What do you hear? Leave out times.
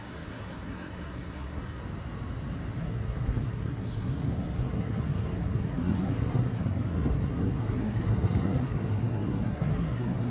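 New Jersey Transit multilevel commuter train pulling out of the station, its cars rolling past with a steady rumble and a faint high whine.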